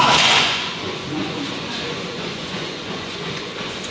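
A hard gloved punch smacks into a heavy punching bag right at the start: the final hook that ends a fast body combination. A short hiss follows, then only low, steady room noise.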